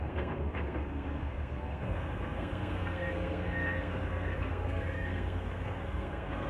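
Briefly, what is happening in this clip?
Heavy earthmoving machinery (excavators and trucks) running with a steady low engine rumble.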